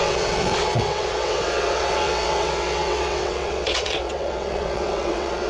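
Steady whir of a Mabru SC05DC 12-volt DC cabin air conditioner running, blower air with a steady hum under it. A short knock about a second in and a sharp click about four seconds in.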